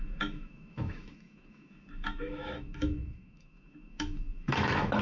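Small ticks, clicks and rustles of hands and a fly-tying tool working thread at the vise while the head of the fly is whip-finished, with a louder short noisy burst near the end.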